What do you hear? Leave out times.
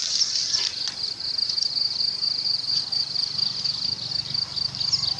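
Insects chirping in a faint, steady, high pulsing trill.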